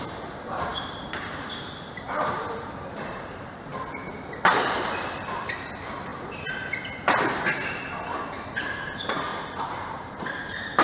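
Badminton rally: rackets smacking the shuttlecock, three hard smashes a few seconds apart among lighter hits, with short squeaks of players' shoes on the court mat, echoing in a large hall.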